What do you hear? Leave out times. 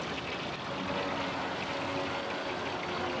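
Marinated pomfret sizzling steadily as it fries in shallow oil on a wide flat street-stall pan, an even hiss.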